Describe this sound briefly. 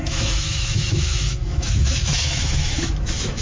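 WD-40 aerosol can spraying in several long hisses with short breaks, lubricating a stiff thru-hull valve (seacock) on a sailboat, with a couple of knocks in between.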